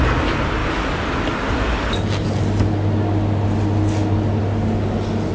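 Steady low background rumble with no clear events. About two seconds in, the higher noise falls away and leaves a steady low hum.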